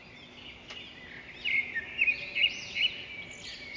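Small birds chirping and trilling repeatedly in the background, in quick runs of short rising-and-falling notes, over a faint steady hum.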